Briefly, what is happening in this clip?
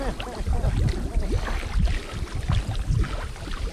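Shallow muddy water sloshing and splashing in irregular strokes, as people wade through it.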